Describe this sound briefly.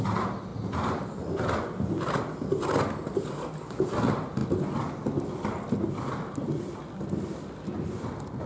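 Hoofbeats of a horse cantering on sand arena footing, in a steady repeating rhythm.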